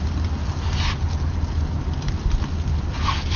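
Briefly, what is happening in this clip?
Food sizzling on a grill, with scattered short crackles and brief spurts of hiss. A steady low rumble runs underneath.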